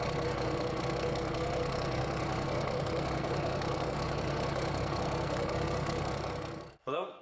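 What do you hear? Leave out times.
Cummins diesel engine idling steadily, its exhaust coming out of a stack through the hood and heard from inside the cab.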